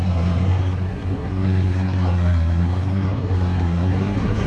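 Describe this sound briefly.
A T-72 tank's V12 diesel running as it drives through sand, with a squeal that wavers up and down.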